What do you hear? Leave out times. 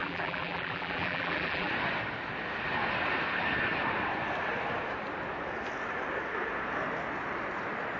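Jet airliner engines at takeoff thrust: a steady rushing noise.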